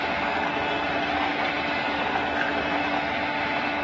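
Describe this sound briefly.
Kenwood electric hand mixer running steadily, its twin beaters whisking a runny egg batter in an aluminium pot.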